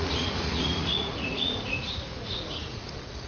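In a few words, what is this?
spoon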